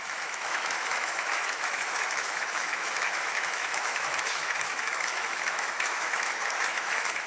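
Applause from a full parliament chamber: many people clapping, starting abruptly and carrying on steadily.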